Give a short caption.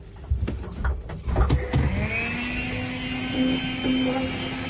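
Dishes knocking and clinking in a sink.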